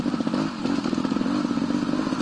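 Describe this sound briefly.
Off-road motorcycle engine running along a rocky trail, its pitch rising and falling repeatedly with the throttle, with knocks and clatter from the bike over stones.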